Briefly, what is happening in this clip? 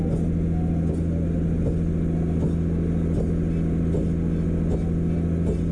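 Motorboat engine running steadily with a constant low hum, with water noise from the boat's wake.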